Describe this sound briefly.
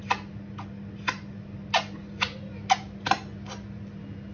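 Squeeze bottle of Heinz mayonnaise being squeezed.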